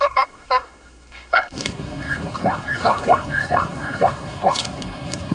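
A monkey giving a quick run of five short, pitched calls. Then, over steady outdoor background noise, a series of about seven short rising chirps at an even pace.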